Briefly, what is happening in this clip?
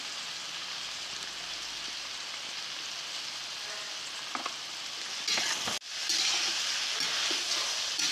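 Eggplant slices sizzling as they fry in a steel kadai, with a metal ladle scraping and knocking against the pan as they are stirred.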